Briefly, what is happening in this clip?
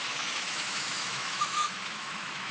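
Miniature live steam locomotives hauling trains on a garden railway: the steady running noise of the train on the track with steam hiss.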